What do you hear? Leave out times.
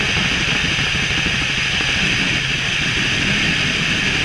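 Helicopter in flight: the engine's steady whine over the low drone of the rotor, holding loud and even.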